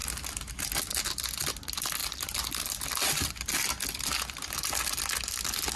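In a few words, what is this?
plastic wrapper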